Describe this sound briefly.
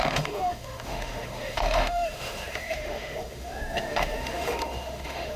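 Spectators' voices overlapping in distant chatter.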